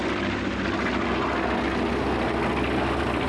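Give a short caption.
Propeller warbirds flying past. A P-51 Mustang's Merlin V12 makes a low pass.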